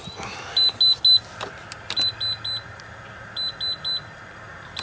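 EGO 52-inch battery riding mower's warning beeper sounding as the mower is being switched off, its short high beeps coming in quick groups of three or four, one group every second and a half or so.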